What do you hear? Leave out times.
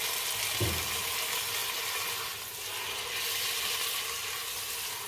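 Browned beef and onions sizzling in a pot on the stove, just after beef stock has been poured in, while a spoon stirs them.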